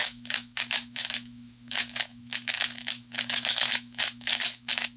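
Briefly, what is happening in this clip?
Plastic 3x3 Rubik's cube being twisted quickly by hand, its layers clicking and clacking in rapid runs of turns with short pauses between them.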